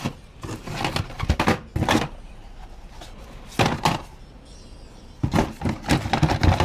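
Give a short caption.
Plastic VHS cassettes and their cases clattering and knocking against each other as they are pulled out and shuffled through in a cardboard box. The clatter comes in bursts of sharp clicks with short pauses between.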